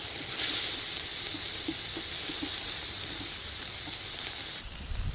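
Vegetables sizzling in a perforated stainless-steel grill wok over hot charcoal, with light knocks as a wooden spatula stirs them. The sizzling stops suddenly near the end, giving way to a low rumble.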